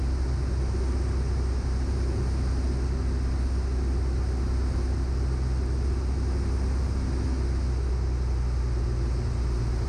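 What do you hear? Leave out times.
Piper PA-38 Tomahawk's four-cylinder Lycoming engine and propeller droning steadily in flight, as heard inside the cabin.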